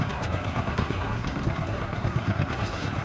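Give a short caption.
Vintage John Deere two-cylinder tractor engine chugging steadily under load while pulling a plow through sod, an even, continuous run of pulses.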